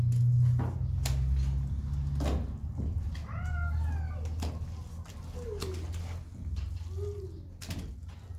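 A cat meowing, with a cluster of cries about three seconds in and two shorter, lower meows later. Sharp taps and scrapes from a hand trowel working plaster on a mud wall, over a steady low hum.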